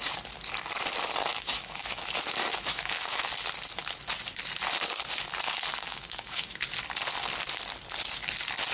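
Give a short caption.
Clear slime packed with bead add-ins being squeezed and kneaded by hand: a dense run of small wet clicks and crackles.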